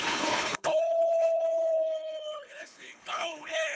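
Countertop blender running on a batch of spinach: a short burst of noise, then a steady whine for about two seconds that dips and cuts off.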